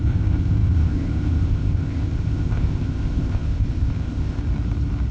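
Airliner cabin noise during approach: the jet engines and rushing air make a loud, steady low rumble, with an even hum running through it.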